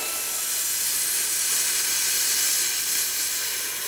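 Cutting torch hissing steadily as it burns through a rusty steel frame bracket.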